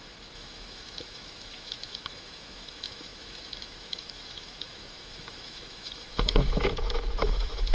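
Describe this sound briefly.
Band-powered speargun fired underwater.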